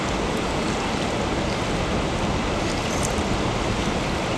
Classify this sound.
Soundscapes > Nature